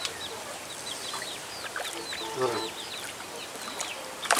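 Small birds chirping with many short falling calls, and a single clucking call about halfway through. Near the end, a brief splash as the hooked grass carp thrashes at the water's surface.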